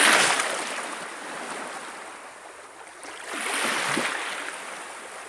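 Legs wading through shallow, calm sea water: two sloshing splashes, one at the start and one about three and a half seconds in, over a light steady wash of water.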